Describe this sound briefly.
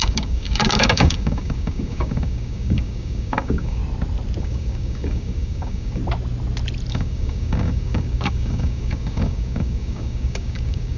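Small fishing boat with a steady low hum, likely its motor, and scattered clicks and knocks of rod, reel and line handling against the boat.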